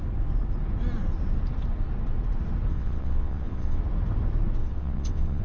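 Steady low rumble of engine and tyre noise heard inside a moving vehicle's cabin, with a single brief click near the end.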